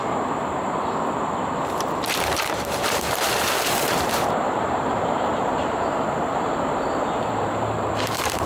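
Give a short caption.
Plastic and foil snack bags crinkling as they are handled and opened, in three bursts of crackling over a steady background hiss.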